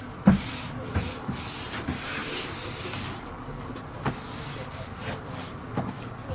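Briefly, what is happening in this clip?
Light knocks and rustling from hands cleaning and wiping a hooded plastic cat litter box.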